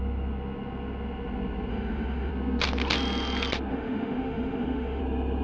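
Low steady drone with a sudden burst of hiss about halfway through, lasting about a second and marked by three sharp clicks.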